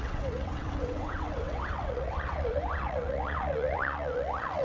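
Emergency vehicle siren yelping: a fast rise and fall in pitch, repeating a little under twice a second, over a low rumble of engine and traffic.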